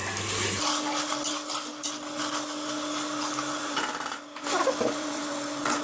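Metal ladle scraping and clinking against the inside of an aluminium pressure cooker, stirring chicken and onions as they fry in oil, in irregular knocks and scrapes.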